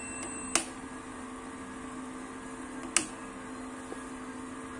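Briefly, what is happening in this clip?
Steady hum and fan noise from a 144 MHz power amplifier unit with built-in power supply, its overvoltage protection tripped.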